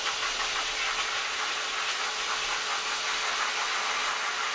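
Pet grooming force dryer blowing air through its hose and nozzle onto a wet cat's coat: a steady rushing whoosh with a faint steady hum.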